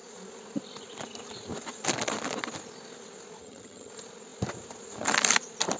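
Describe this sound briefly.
Honeybee colony buzzing steadily as the hive is opened, with knocks and rustles from the hive roof and the inner cover sheet being lifted off.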